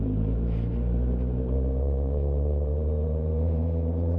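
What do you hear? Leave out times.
Motorcycle engine running steadily at low revs while riding slowly over cobblestones.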